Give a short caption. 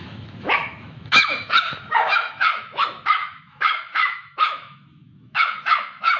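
Pomeranian puppies yapping: short, high-pitched barks in quick runs of several.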